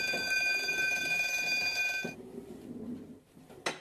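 Electric school bell ringing with a steady high-pitched ring, signalling the end of class, then cutting off abruptly about two seconds in. Students' chairs and bags shuffle beneath it, with a sharp knock near the end.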